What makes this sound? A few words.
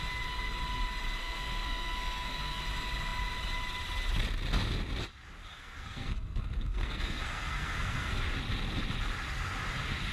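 helicopter, wind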